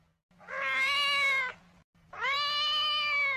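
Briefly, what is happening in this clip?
A cat meowing.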